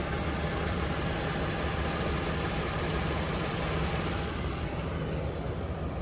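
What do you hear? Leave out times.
2022 Honda Odyssey's 3.5-litre V6 idling.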